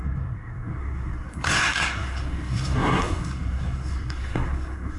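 Handling sounds from a plastic tub of pre-mixed tile adhesive and grout and a tiling float: one sharp knock about one and a half seconds in, then a brief scraping swish, over a steady low hum.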